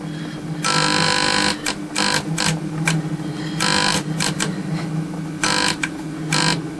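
A 20 W fluorescent tube being driven to failure: a steady low electrical hum, broken again and again by harsh buzzing bursts, the longest about half a second in, as the tube flickers between striking and only its filament glowing.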